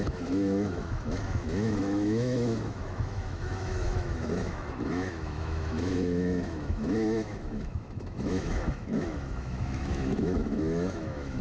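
Two-stroke dirt bike engine heard from on the bike, revving up and dropping back over and over as the throttle is worked through the turns.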